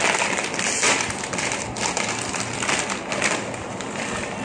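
Crinkling and rustling of a plastic-foil snack bag being handled and opened, loudest about a second in. Near the end the corn puffs are poured out of the bag into a glass bowl.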